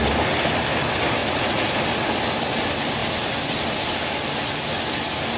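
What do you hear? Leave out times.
John Deere 43 corn sheller running and shelling ear corn: a loud, steady mechanical clatter and rattle of ears and kernels going through the machine.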